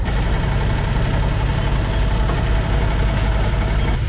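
A truck engine idling steadily: an even low hum with no change in speed.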